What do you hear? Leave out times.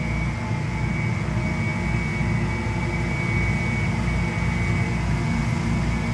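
Several backpack leaf blowers running at once: a steady engine drone with a high whine on top, holding level throughout.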